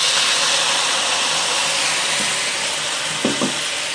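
Soy sauce sizzling and hissing as it hits hot oil with minced ginger and garlic in a wok, sending up steam. The hiss is steady and eases slightly toward the end.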